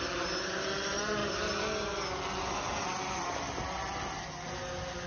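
Quadcopter drone's motors and propellers buzzing as it lifts off and climbs, the pitch wavering up and down as the motors change speed.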